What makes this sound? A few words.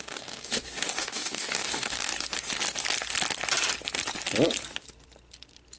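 plastic bag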